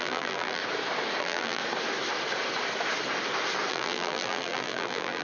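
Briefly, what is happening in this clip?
Freight train cars, centerbeam lumber flatcars and boxcars, rolling past close by: steel wheels running on the rails in a steady din.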